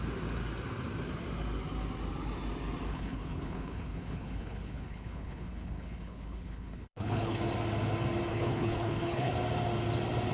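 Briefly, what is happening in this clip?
Loaded cargo truck's diesel engine labouring up a steep grade at a steady note, growing louder as it comes close.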